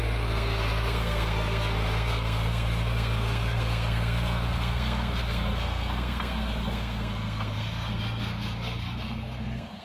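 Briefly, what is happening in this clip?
Diesel engine of an Isuzu Elf 125 PS light truck pulling hard up a slippery mud slope. It grows louder as the truck passes close by.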